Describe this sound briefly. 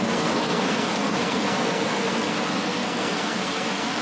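Steady rain, fading out slowly.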